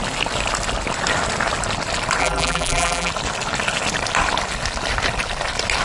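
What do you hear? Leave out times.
Chicken curry simmering and being stirred with a steel ladle in a metal pan over a wood fire: steady bubbling and sloshing of the gravy.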